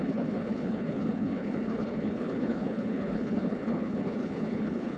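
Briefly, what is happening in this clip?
Alkota diesel-fired radiant heater starting up: its blower comes on suddenly and runs with a loud, steady rush of air before the burner flame has lit.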